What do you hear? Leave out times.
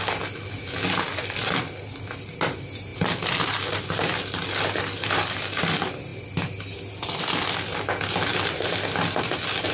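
Plain gym chalk blocks, some topped with slime, crushed and crumbled in bare hands. Irregular dry crunches and crackles are broken by a few short pauses.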